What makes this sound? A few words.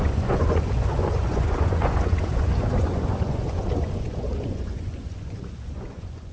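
thunderstorm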